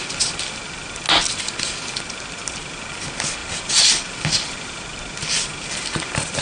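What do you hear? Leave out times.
Thin metal opening tool scraping and clicking against the edge of an iPod Nano 6th generation's case as the heat-softened, glued-down screen is pried up. Scattered small clicks and scrapes.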